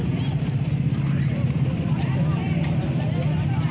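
Outdoor crowd chatter, many overlapping voices of children and adults with no one voice standing out, over a steady low hum.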